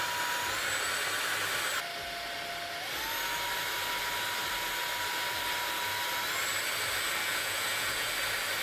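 Lubluelu 202 cordless vacuum's brushless motor running hand-held, a steady high whine over a rush of air, switched between suction speeds. About two seconds in it drops to a lower pitch and level, then climbs back up within a second, and it steps up once more around six and a half seconds in.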